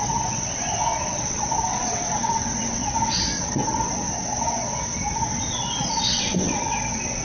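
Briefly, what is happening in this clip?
Tropical forest ambience: insects keep up a steady high-pitched drone while birds call throughout.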